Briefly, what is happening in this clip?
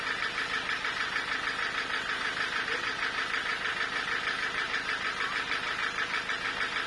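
Band sawmill's engine running steadily, unloaded, with a fast even pulse and the blade not cutting.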